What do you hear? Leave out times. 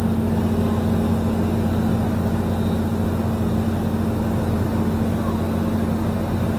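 Steady low drone of a river cruise boat's engine, heard on board, holding an even pitch throughout.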